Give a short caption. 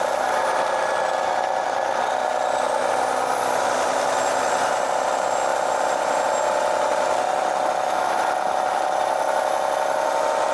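Detroit Diesel Series 60 diesel engine of an MCI D4500 coach bus running steadily, heard from inside the bus as a continuous drone with a faint high whine that rises and falls.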